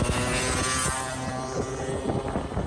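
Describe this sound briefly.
A motor running steadily, with wind rumbling and knocking on the microphone.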